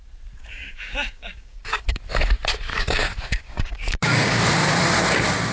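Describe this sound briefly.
Water sloshing and splashing around a stand-up paddleboard, with wind rumbling on the microphone and scattered sharp knocks.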